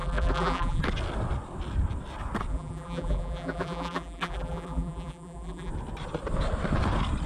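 Skateboard wheels rolling on a concrete skatepark, a rumble that swells as the rider passes close, with several sharp clacks of the board.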